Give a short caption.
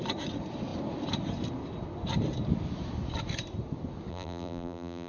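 Long-handled Qualcast edging shears cutting a lawn edge.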